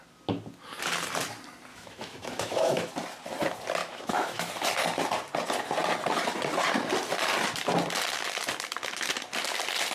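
Crinkling and rustling as a cardboard blind box is opened and the black plastic wrapper bag inside is handled and crumpled, in an irregular run of crackles.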